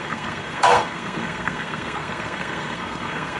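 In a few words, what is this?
simmering soup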